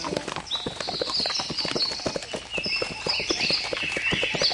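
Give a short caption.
Several horses walking on a dirt track, their hooves clip-clopping in a dense, uneven patter, with high chirps above.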